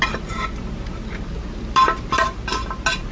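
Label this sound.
frying pan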